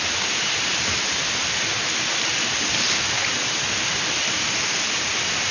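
Steady, even hiss of forest background noise with no distinct events. It drops out suddenly at the very end.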